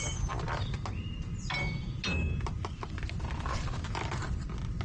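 Steel U-bolts clinking and knocking as they are handled and hooked over a leaf-spring helper spring: a string of short metallic clinks, some ringing briefly, with the sharpest knock about two seconds in.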